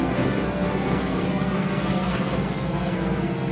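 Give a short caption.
Formation of propeller-driven airshow planes flying overhead, a steady engine drone.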